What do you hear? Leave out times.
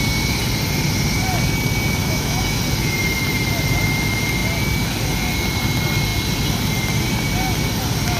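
Fire apparatus diesel engines running steadily, a constant low rumble.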